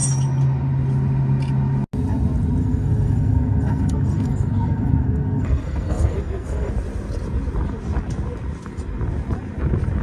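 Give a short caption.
Steady hum and rumble of an aerial ropeway cabin running along its cables.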